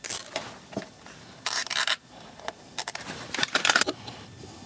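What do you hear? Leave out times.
Nylon cable ties being zipped tight around wiring and their tails snipped off with scissors: a scatter of short rasps and snips among hand-handling noises.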